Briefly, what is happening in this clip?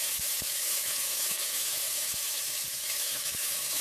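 Diced onion, carrot and celery sizzling in hot oil in a stainless steel saucepan.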